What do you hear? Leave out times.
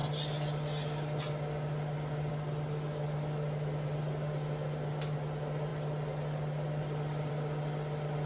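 Kitchen exhaust fan running with a steady hum, broken by a few short metal clinks and scrapes of tongs against a metal wok.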